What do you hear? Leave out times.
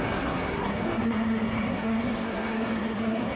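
Steady rumbling noise with a constant low hum running through it.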